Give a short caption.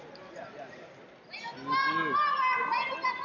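Spectators or coaches shouting loudly in a wrestling arena as points are scored in the bout.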